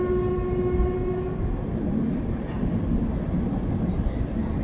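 Train horn sounding one steady note for about two seconds, over the continuous rumble of a moving train.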